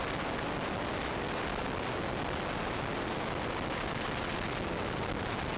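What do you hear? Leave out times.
Racing kart's engine running under load at speed, heard loud from an onboard camera, mixed with wind buffeting the microphone.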